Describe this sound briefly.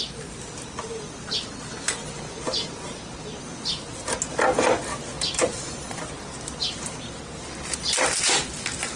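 Hands working on a motorcycle's rear drive chain and small metal parts.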